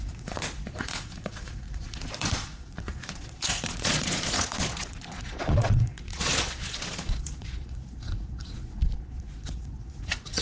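Cellophane shrink wrap crinkling and tearing in irregular bursts as it is pulled off a cardboard trading-card box, with a dull thump about five and a half seconds in.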